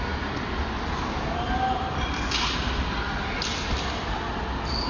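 Badminton rackets striking the shuttlecock in a rally: three sharp hits about a second apart in the second half, over a background hum of the hall.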